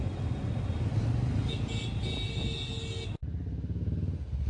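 Motorcycle engines running in street traffic, with a high steady tone joining in about two seconds in. After a break about three and a half seconds in, a cruiser motorcycle's engine runs with a low, even beat.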